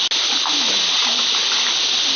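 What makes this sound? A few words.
insects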